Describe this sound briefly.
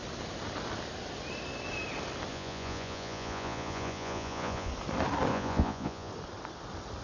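Wind buffeting an open-air microphone.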